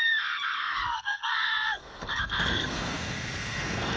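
Riders on a Slingshot reverse-bungee ride screaming in several high, held cries that fall away in pitch, with wind rushing loudly over the microphone, heaviest in the second half.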